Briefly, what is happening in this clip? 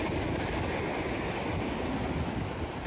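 Sea surf washing onto the beach as a steady rushing noise, with wind buffeting the microphone.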